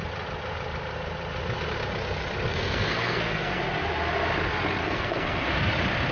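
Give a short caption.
Railway level crossing clearing after a train.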